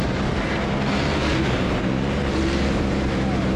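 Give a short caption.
Motorbike engines running steadily as the bikes ride, with a continuous rush of noise. The engine pitch drops and picks up again a couple of times.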